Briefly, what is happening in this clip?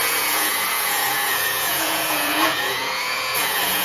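Cordless circular saw cutting wood overhead along a 2x4 guide.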